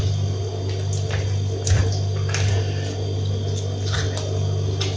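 A kitchen knife cutting and scraping into a carp at the gills and head: several short, wet scrapes and crunches, the loudest about two seconds in, over a steady low hum.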